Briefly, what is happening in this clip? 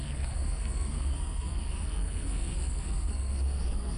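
Outdoor ambience: wind rumbling on the microphone under a steady high insect drone, with many short falling chirps scattered throughout and a few brief knocks from handling the rod and reel.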